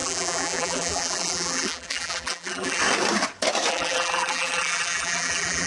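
Skateboard wheels rolling over stone paving with a steady gritty rumble. Between about one and a half and three and a half seconds in, several sharp clacks of a board striking the pavement break the rolling.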